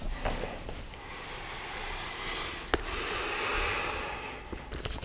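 Whiteboard eraser rubbing on the board, a soft hiss that swells from about one and a half seconds in, with a sharp click near the middle as the eraser is set down on the board's tray, and light rustling after.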